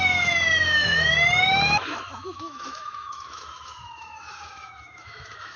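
Siren wailing slowly, its pitch sweeping down and then back up; loud at first, then suddenly fainter about one and a half seconds in, where it keeps sweeping down and up.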